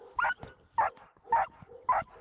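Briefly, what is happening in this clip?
Belgian Malinois barking at a decoy in a bite suit during protection training.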